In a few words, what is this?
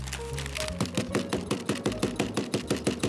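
food pounding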